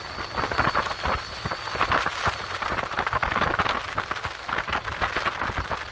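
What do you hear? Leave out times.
Sea water splashing and rushing along the hull of a small boat under way: a dense, crackling hiss like heavy rain, over a low rumble.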